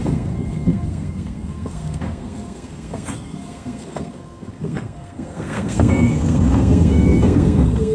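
Keisei electric commuter train running slowly, heard from the driver's cab: a low rolling rumble of wheels on track that grows louder about five and a half seconds in.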